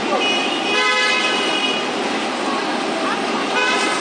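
Car horn honking: one long steady honk starting about half a second in and lasting about a second and a half, then a short toot near the end, over street chatter and traffic.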